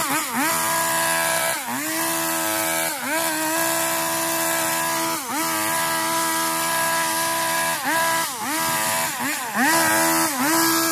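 A garden power tool runs at full speed, its pitch dipping sharply and recovering several times as it bogs under cutting load.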